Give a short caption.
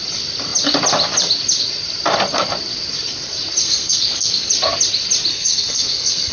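Insects trill steadily, with rapid runs of chirps, over scattered clicks and knocks of motorbike parts being handled.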